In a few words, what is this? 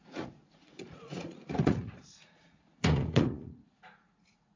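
parts handling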